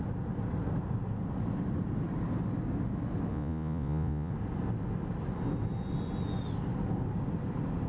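Car driving at speed, heard from inside the cabin: a steady low rumble of engine and road noise. A brief faint high whistle sounds about five and a half seconds in.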